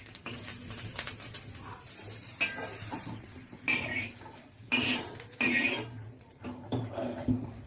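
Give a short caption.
Green chillies sizzling in a little oil in a black pan, stirred with a steel spoon.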